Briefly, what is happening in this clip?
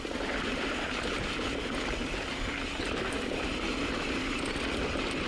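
Full-suspension mountain bike (2021 Ibis Mojo HD5) descending a rocky dirt trail: steady tyre noise over dirt and stones, with many small knocks and rattles from the bike over the rough ground.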